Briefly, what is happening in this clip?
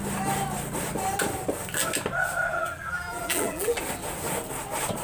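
Cassava being grated by hand on a wooden-framed grater, a run of rasping scrapes with a few sharper strokes.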